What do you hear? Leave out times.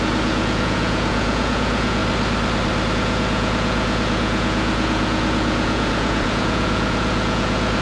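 Caterpillar D3C Hystat dozer's diesel engine running steadily.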